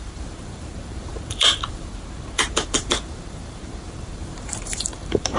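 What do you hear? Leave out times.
A border collie's mouth close to the microphone: scattered soft clicks and wet smacks of licking and mouthing, a few at a time with pauses between.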